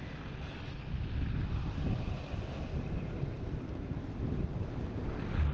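Wind buffeting an action camera's microphone in paragliding flight: a steady, rough low rumble of airflow with no engine.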